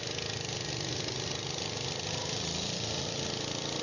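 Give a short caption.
Minibike's small single-cylinder engine running steadily under way, a chugging small-engine note that holds even throughout.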